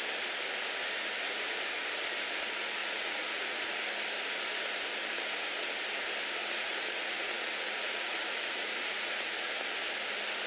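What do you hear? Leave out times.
Steady, even hiss from the aircraft's headset intercom and radio audio line while the Bonanza F33A taxis with its engine running. No engine note comes through.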